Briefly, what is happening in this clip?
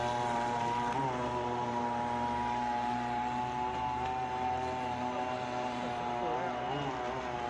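The 22.5cc Zenoah two-stroke petrol engine of a radio-controlled model racing boat running hard with a steady, high engine drone.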